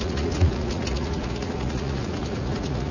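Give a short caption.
Steady rain pattering on puddled paving, many small drop impacts on standing water, over a low steady drone.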